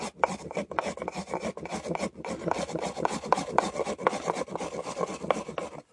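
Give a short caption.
Rudiger fire roll: a small wooden block rubbed rapidly back and forth over a flat wooden board, rolling ash-dusted tinder between them to heat it toward an ember.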